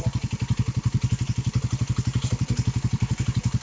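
Suzuki Raider 150 Fi's single-cylinder engine idling with a steady, even, fast pulsing beat.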